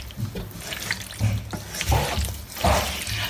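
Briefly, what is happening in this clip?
Soft wet stirring and scraping in a pan of creamy sauce, as pasta water and bow-tie pasta go in.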